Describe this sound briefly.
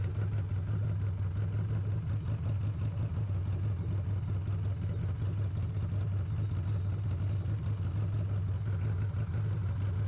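Cruiser motorcycle engine idling steadily on its stock exhaust, an even low hum with no revving.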